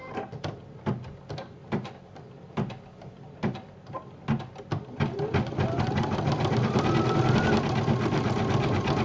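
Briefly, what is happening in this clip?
BP1530L embroidery machine stitching a design.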